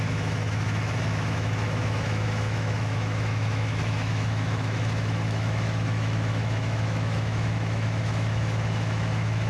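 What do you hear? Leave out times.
Heavy vehicle's engine running steadily with a low, even note.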